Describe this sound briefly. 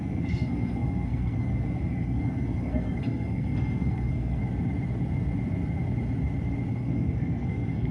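Steady mechanical running like an idling engine.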